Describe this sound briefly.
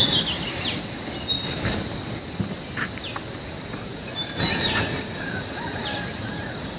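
Birds calling outdoors.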